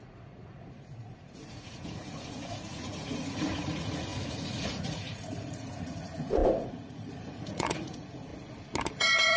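Steady running water like a tap into a sink, with a few sharp knocks, then a metal object clangs about nine seconds in and rings out briefly with a bell-like tone.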